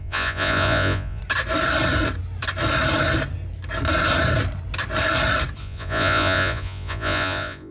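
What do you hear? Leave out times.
A 7/32-inch round chainsaw file rasping across a chainsaw cutter tooth, a steady run of even push strokes sharpening the tooth by hand.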